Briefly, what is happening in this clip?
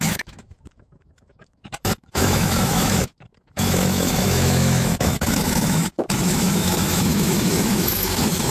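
Cordless DeWalt reciprocating saw cutting through an aluminum intake manifold, a loud buzzing rasp of blade on metal.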